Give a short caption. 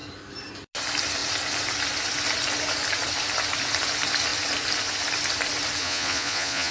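Battered squash nuggets frying in hot cooking oil in a pan: a steady, dense sizzle and crackle.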